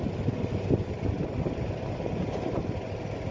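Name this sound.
garden tractor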